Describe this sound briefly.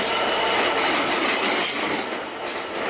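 Container freight train running through a station behind a diesel locomotive.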